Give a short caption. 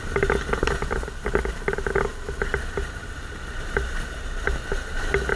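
Dense, irregular rattling and clicking from a motorcycle-mounted action camera shaken over a bumpy dirt track, with a low rumble underneath.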